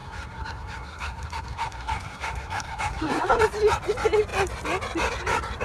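Labrador retriever panting rapidly and rhythmically, out of breath from running up and down the hill.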